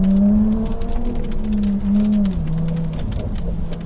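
Jaguar F-Type's supercharged 3.0-litre V6, heard from inside the cabin, pulling with its note rising over the first half second, holding, then dropping about two and a half seconds in and running on steadily. Raindrops tick on the car throughout.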